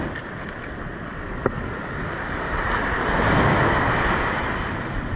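Surf washing up a sandy beach: waves breaking in a broad rush that swells to its loudest about three and a half seconds in, then cuts off abruptly near the end.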